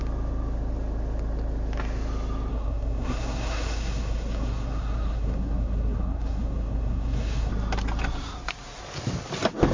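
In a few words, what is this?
car engine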